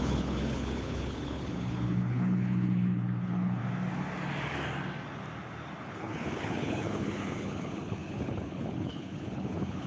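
Road traffic with a heavy vehicle's engine running close by, its low drone strongest in the first half, over wind noise on the microphone.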